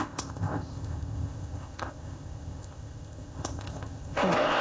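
Small plastic wire connectors clicking and cables rustling as sensor leads are handled and plugged together, a few scattered sharp clicks over a steady low hum, with a louder rustle near the end.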